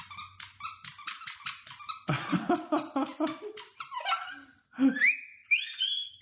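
A dog sniffing and panting quickly, about five short noisy breaths a second, then some lower vocal sounds and a few short, high, rising squeaks near the end.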